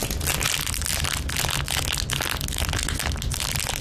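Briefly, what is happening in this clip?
Plastic wrappers of two Twist Pop lollipops crinkling and crackling as they are twisted and peeled off right at the microphone.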